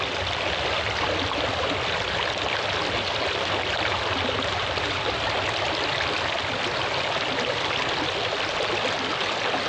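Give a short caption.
Steady rushing of running water, unchanging throughout.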